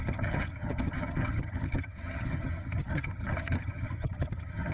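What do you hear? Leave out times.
Mountain bike descending a rough dirt trail at speed: loud, constant wind buffeting on the microphone, with the bike rattling and knocking over bumps throughout.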